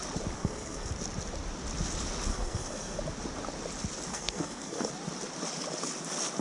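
Kayak paddle strokes splashing and water lapping against the hull as the kayak moves along, with wind rumbling on the microphone.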